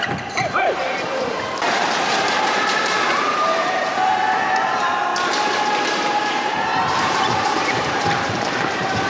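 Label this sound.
crowd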